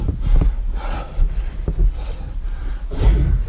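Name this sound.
breathing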